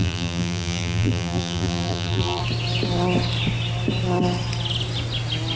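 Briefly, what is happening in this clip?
A bird singing.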